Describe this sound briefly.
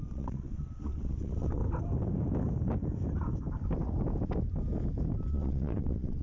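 Strong gusty wind buffeting the microphone, with short high beeps at irregular intervals, each a slightly different pitch, typical of a hang glider's variometer responding to the gusts.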